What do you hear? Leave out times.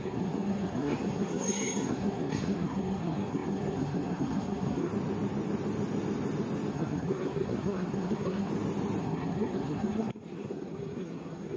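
Class M4 diesel-electric locomotive running as it rolls slowly alongside, its steady engine drone growing louder as it comes close.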